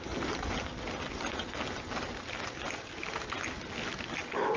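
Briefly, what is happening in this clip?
Bicycle rolling along a rough dirt woodland path, with many light clicks and rattles from the tyres and frame over the uneven ground.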